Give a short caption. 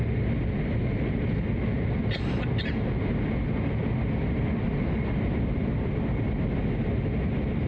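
Hokuriku Shinkansen train running at speed through a tunnel, heard inside the passenger car: a loud, steady rumble of running noise with a faint steady whine above it. A few brief sharp clicks come now and then.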